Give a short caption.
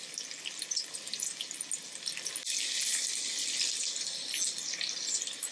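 Beef steaks sizzling on a hot tabletop griddle: a steady hiss with many small crackling pops of fat.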